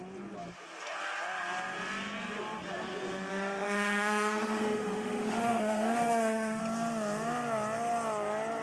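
Several rallycross cars' engines revving hard as the cars race past close by, their pitches rising and falling with throttle and gear changes and loudest about five and a half seconds in.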